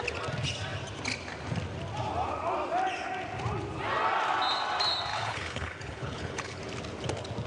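Indoor handball play: the ball bouncing and being struck on the court in a series of thuds, with voices shouting.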